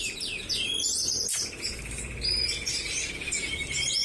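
Small caged songbirds chirping and singing, with fast trills and quick rising and falling notes, then one long even trill through the second half. A single sharp click about one and a half seconds in.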